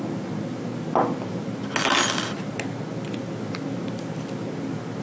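Metal clicks from a pick tool working the rotating discs of a Sargent & Greenleaf high-security padlock: one sharp click about a second in, then a short metallic rattle, and a few faint ticks after.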